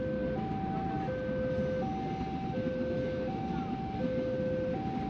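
Railway level-crossing warning alarm sounding an alternating two-note tone, a low and a high note each lasting about three-quarters of a second in turn, over the steady rumble of a passing train.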